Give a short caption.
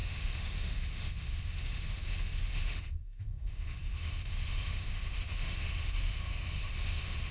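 Wind and road noise on a vehicle-mounted camera while driving.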